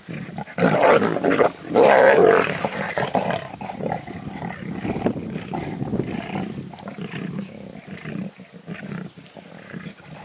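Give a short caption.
Lions snarling and growling at each other while feeding on a wildebeest carcass, a sign of squabbling over the kill.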